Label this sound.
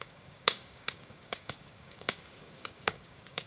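plastic bag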